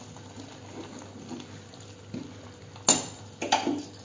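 Hot water simmering in a pan as coarse semolina is sprinkled in, with a couple of sharp clinks of a steel spoon on metal cookware about three seconds in.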